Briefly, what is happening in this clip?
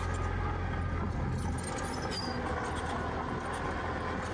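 Small crawler bulldozer's diesel engine running steadily as it drives over loose dirt.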